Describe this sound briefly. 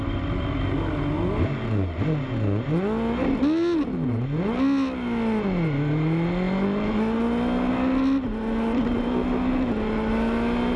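BMW S1000RR inline-four engine heard from onboard, pulling away.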